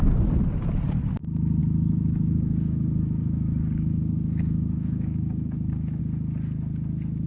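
Rumbling noise from inside a moving car, which cuts off abruptly about one and a half seconds in. Then a steady low hum made of several even tones, under a steady high buzz of insects.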